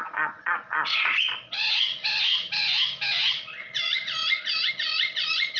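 A wambi songbird calling: a quick string of short notes, then loud harsh calls, then from about four seconds in a fast run of repeated whistled notes, about four a second.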